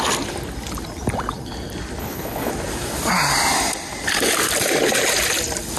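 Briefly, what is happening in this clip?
A hooked fish thrashing and splashing at the water's surface in short, irregular bursts as it is reeled in to the bank.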